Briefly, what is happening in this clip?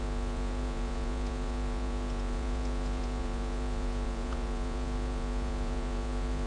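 Steady electrical hum with many evenly spaced overtones and a faint hiss, unchanging throughout: mains hum picked up in the recording chain.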